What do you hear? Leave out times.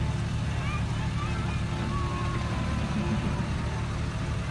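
Parade vehicles driving slowly past.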